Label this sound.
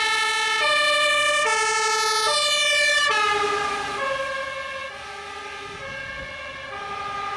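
fire engine siren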